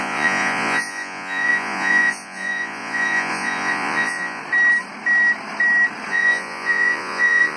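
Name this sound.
reversing alarm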